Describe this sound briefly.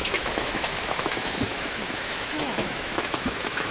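Heavy hailstorm with rain: a steady hiss of rain and hail falling, broken by many sharp, irregular knocks of large hailstones striking.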